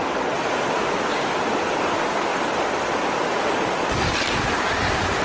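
Steady rushing outdoor background noise, like running water or wind, with one sharp knock a little over three and a half seconds in.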